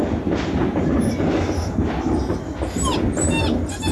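Continuous rumbling and crackling of a heavy fireworks barrage, with a few short, falling whines from four-week-old Dobermann puppies about three seconds in.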